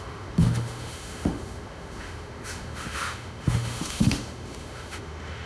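A cardboard box and its plastic air-cushion packing being handled: four dull knocks spread over several seconds, with a brief plastic rustle in the middle.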